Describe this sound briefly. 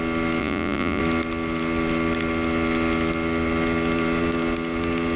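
Lambretta scooter's two-stroke single-cylinder engine running at cruising speed, heard from the rider's seat over low wind rumble. Its note climbs slowly as the scooter gathers speed.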